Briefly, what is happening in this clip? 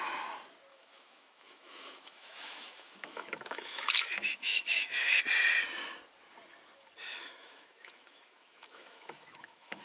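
Oars working a small rowing boat.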